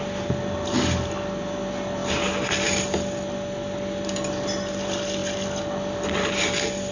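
A metal spoon clinking and scraping against a stainless steel saucepan as sugar is spooned into tea water, in several short bursts with one sharp clink about two and a half seconds in, over a faint steady hum.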